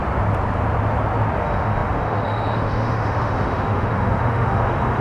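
Low, steady rumble of a distant diesel locomotive on a slowly approaching BNSF local freight, over a constant outdoor hiss. A bird chirps briefly about two and a half seconds in.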